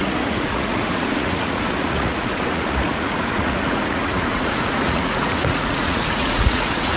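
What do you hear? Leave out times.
Rushing stream water.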